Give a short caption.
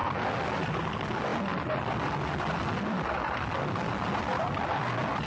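Gorenoise recording: an unbroken wall of harsh, distorted noise, heaviest in the low and middle range, holding a steady level with no clear notes or beat.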